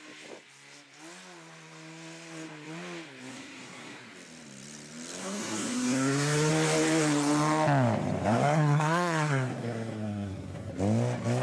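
Lada rally car's four-cylinder engine revving hard as it slides through a snowy bend, growing louder as it comes close. Near its loudest the revs dip and climb sharply several times, and a second engine revs up just before the end.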